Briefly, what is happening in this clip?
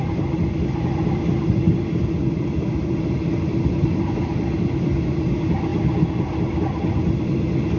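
Passenger train running on the rails: a steady wheel-and-track rumble with a constant hum, broken by occasional short clicks.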